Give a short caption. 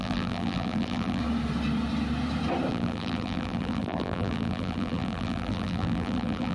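Diesel engines of a JCB crawler excavator and a small dump truck running steadily while sand is loaded.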